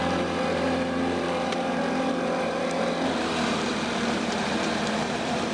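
Motorboat engine running steadily on the water, with its tone shifting about three seconds in.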